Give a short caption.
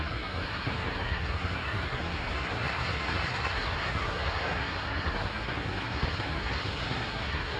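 RS-25 liquid-hydrogen/liquid-oxygen rocket engine running steadily during a static hot-fire test: a continuous, even rush of noise over a deep low rumble, with no change in level.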